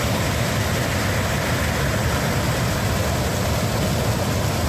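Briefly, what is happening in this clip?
A small river waterfall: water pouring over rocks in a loud, steady rush.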